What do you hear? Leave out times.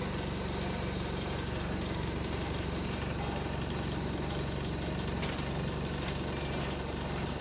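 Engine of bus GAL SE92 heard from inside the passenger saloon.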